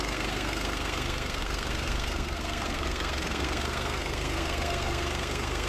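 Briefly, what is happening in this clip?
Woodland Mills HM126 portable bandsaw mill sawing through a softwood cant: its gas engine runs steadily under load while the band blade cuts the wood with a steady hiss.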